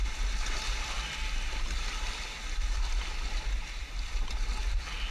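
Fast river current rushing and gurgling around an inflatable raft, with a low, unsteady rumble underneath.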